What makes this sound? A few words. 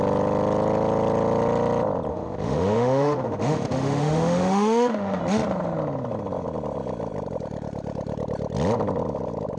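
kart engine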